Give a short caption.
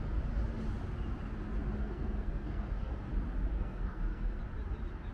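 Steady city traffic rumble: cars and buses passing on a busy street, a continuous low hum with no single standout event.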